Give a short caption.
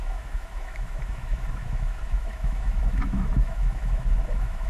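Underwater ambience: a muffled low rumble of water moving around the camera, with a faint steady hum of several tones over it.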